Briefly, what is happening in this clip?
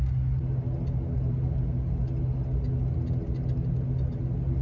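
Propeller and engine drone of an ATR 72-600 twin turboprop, heard from inside the cabin.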